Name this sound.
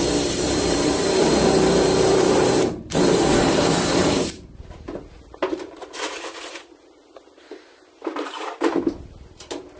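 drill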